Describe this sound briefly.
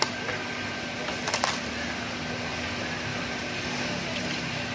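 Durian husks being handled and pried open with a knife over plastic tubs: scattered sharp clicks and knocks. A steady machine hum runs underneath, and faint voices can be heard in the background.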